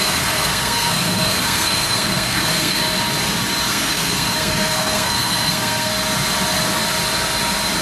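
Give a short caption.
Handheld leaf blower running steadily, with a high, even whine over a rushing blast of air, as it blows dry leaves across a yard.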